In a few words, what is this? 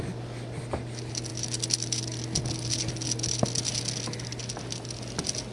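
crawling baby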